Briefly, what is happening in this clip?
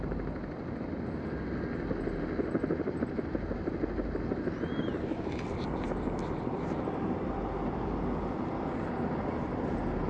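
A steady, low engine drone with a held hum, over a constant noisy rush.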